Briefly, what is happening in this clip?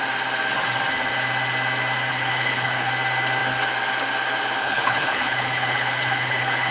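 Two light clicks.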